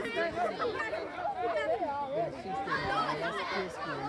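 Overlapping chatter of several people talking at once, with no single clear speaker.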